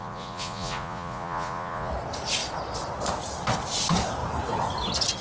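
A few light clicks and knocks over a quiet background, the loudest about four seconds in: a flimsy plastic module tray of seedlings being handled and lifted.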